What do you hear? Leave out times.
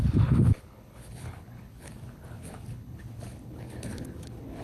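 Footsteps through an overgrown yard, with scattered soft crackles and rustles underfoot.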